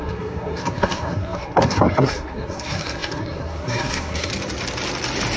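Hands rummaging among packaged food in a wooden box, making low handling noise with a few light knocks, including three quick ones about one and a half seconds in.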